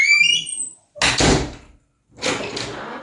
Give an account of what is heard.
Sound effects > Objects / House appliances
DOORWood-Samsung Galaxy Smartphone, CU Master Bathroom, Door Open, Close Nicholas Judy TDC
A master bathroom door opening and closing.